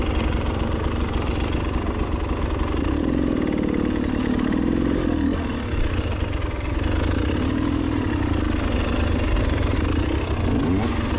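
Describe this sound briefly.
Enduro dirt bike engine idling steadily.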